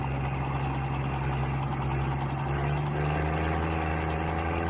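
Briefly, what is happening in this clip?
Diesel engines of a John Deere 5050D and a Mahindra tractor running hard under load as they pull against each other in a tug-of-war.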